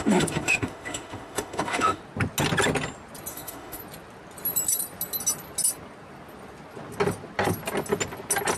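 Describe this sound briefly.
Irregular metallic clinking and jangling as the iron latch and metal hardware of an old wooden door are handled, in scattered bursts of sharp clinks.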